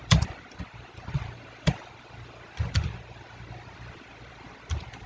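Scattered keystrokes on a computer keyboard, about eight separate clicks at uneven spacing over a faint low hum.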